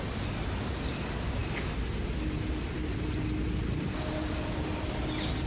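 Steady outdoor background noise, a low rumble with hiss, with a few faint, brief high bird chirps and a faint steady hum from about midway.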